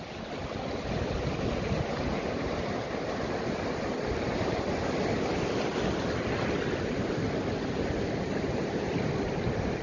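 Shallow surf washing in and out over the sand at the water's edge: a steady rush of water that cuts off suddenly near the end.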